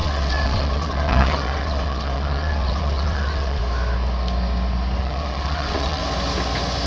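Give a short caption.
Diesel engines of a Doosan excavator and a farm tractor running steadily with a deep rumble.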